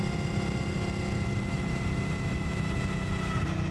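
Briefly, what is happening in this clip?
Triumph Bonneville Bobber Black's 1200 cc parallel-twin running at highway cruising speed, heard from the rider's seat. The engine note dips and picks up again a few times as the throttle is eased and reopened.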